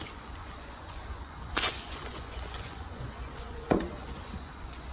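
Cling film being pulled from its roll and wrapped around a ball of dough, with light crinkling and a few sharp crackles, the loudest about two and four seconds in.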